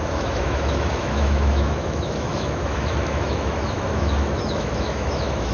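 A bird chirping over and over in short falling chirps, about three a second, with a couple of brief low rumbles.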